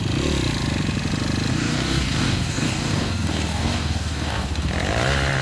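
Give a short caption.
Enduro dirt bike's engine heard close up from the rider's position while riding a trail, its revs rising and falling with the throttle.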